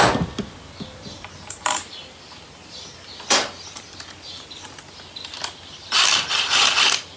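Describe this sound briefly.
Cordless drill-driver running in short bursts, spinning the water-pump bolts down into the engine case.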